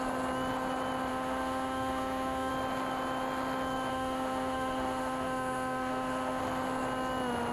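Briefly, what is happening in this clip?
Single brushless motor (NTM 28-26) spinning an 8x6 propeller, heard from a camera on board the FPV aircraft in flight, over a steady rush of air.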